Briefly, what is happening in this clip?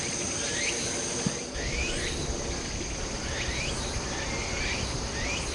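Insects chirping in a ripening rice paddy.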